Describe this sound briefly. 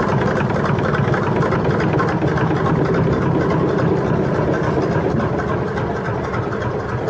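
Massey Ferguson 135's Perkins AD3.152 three-cylinder diesel running steadily, still cold shortly after an unassisted cold start.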